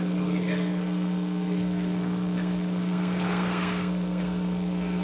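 Steady electrical mains hum in the microphone and sound system, with a brief soft rustle about three and a half seconds in.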